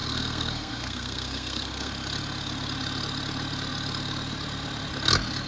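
Sherp ATV's diesel engine idling steadily, with a single sharp clunk about five seconds in.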